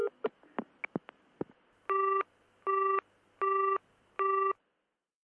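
A telephone call being hung up: a short tone and a few clicks on the line, then a busy tone of four equal beeps about three-quarters of a second apart, after which the audio cuts off.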